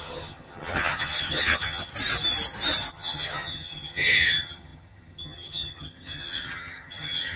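Fingers scraping and rubbing through frost on a pickup truck's windshield, a quick scratchy rubbing over the first half. Repeated short, high, falling chirps follow in the second half.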